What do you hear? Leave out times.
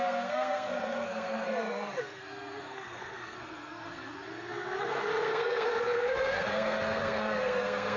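FPV quadcopter's brushless motors and propellers whining, the pitch rising and falling with the throttle.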